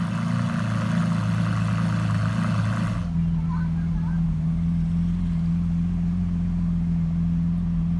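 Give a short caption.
Lamborghini Aventador's V12 engine on a cold start.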